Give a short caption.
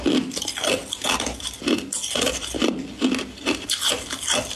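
A thin sheet of hard ice, frozen in an ice-cube-tray mould, being bitten and chewed: a dense, continuous run of sharp crunches and crackles as the ice breaks between the teeth.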